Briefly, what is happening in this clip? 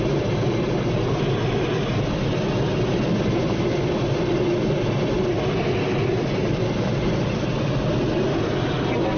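Steady rush of airflow over the canopy of an Astir glider in flight, heard inside the cockpit during the landing approach with the landing gear extended.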